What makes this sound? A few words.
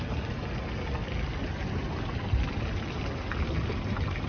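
fountain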